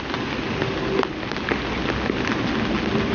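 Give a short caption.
Steady rain falling on a tarp shelter, with frequent sharp drops striking it, and a knife shaving thin curls from a stick of wood to make a feather stick.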